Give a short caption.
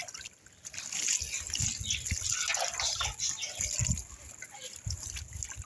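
Water poured from a bowl over a wet dog, trickling and dripping off its fur and the chair, with small splashes.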